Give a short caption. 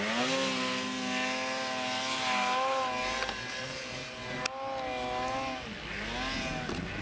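Several snowmobile engines revving at once, their pitch wavering and rising and falling, as riders try to work sleds stuck in deep snow free.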